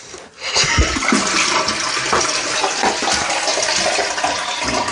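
Water poured from a bucket into an open toilet tank: a steady splashing pour starting about half a second in, with a few knocks along the way.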